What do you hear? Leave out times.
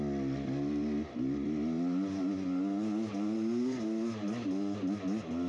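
Beta X Trainer 300 dirt bike's two-stroke engine revving up and down under constant throttle changes.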